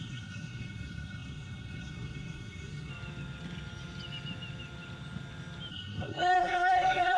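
A man's long, drawn-out shouted parade command, starting about five and a half seconds in and held on one loud pitch. Before it there is only faint outdoor background.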